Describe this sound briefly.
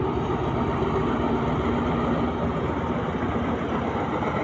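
Diesel locomotive's engine running loud as it passes close by.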